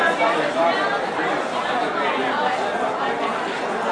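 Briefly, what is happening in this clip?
Crowd chatter: many people talking at once.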